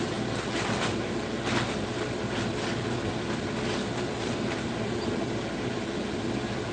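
Steady hum of grow-room ventilation fans, with a few soft knocks and rustles of something being handled close by.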